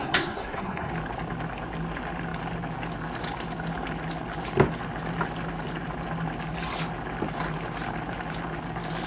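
Pots bubbling steadily on an electric stovetop, with a faint steady hum beneath. A few light clicks and knocks of kitchenware come from the counter.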